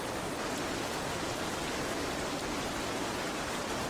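Steady rainfall, an even hiss of rain with no breaks or distinct drops standing out.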